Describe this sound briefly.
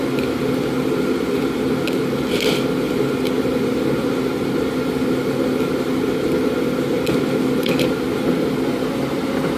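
Steady background hum with a constant low tone. A few light clicks and taps cross it.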